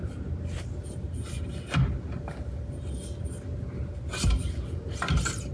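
Metal handrail tube being slid down over a mini trampoline's steel leg, scraping and rubbing, with one sharp knock about one and a half seconds in and more scraping near the end.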